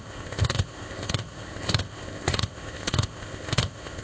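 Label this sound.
tractor engine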